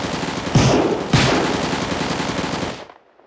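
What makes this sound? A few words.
gunfire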